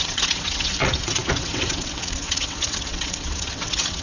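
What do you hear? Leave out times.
An egg frying in a lot of very hot oil in a small cast-iron skillet.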